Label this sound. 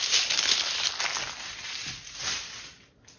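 plastic bag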